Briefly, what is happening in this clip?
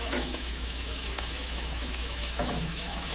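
Pastéis sizzling steadily in hot oil in an aluminium frying pan, a high even hiss. Sharp clicks of a fork and slotted spatula against the pan come now and then as the pastries are turned.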